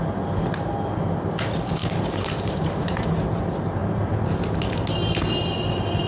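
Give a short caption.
Foil wrapper of a chocolate bar crinkling and rustling as hands handle broken pieces of chocolate and set them back in it, with scattered sharp clicks.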